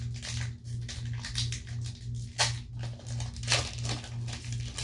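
Foil wrapper of a Pokémon booster pack being torn open and crinkled: a run of rustles and crackles, with two louder crackles a little past halfway.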